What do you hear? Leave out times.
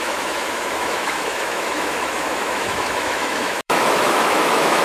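Shallow river running over rapids: a steady rush of water.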